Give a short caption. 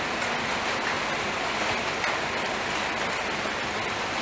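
Steady rain: an even hiss with faint scattered ticks of drops.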